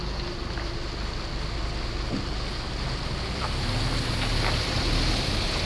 Sound effects > Vehicles
tampere bus7
bus, transportation, vehicle